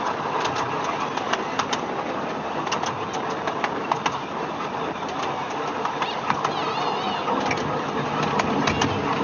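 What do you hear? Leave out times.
7¼-inch gauge miniature railway train running, heard from a carriage: a steady running noise with many irregular sharp clicks and rattles of the wheels on the track.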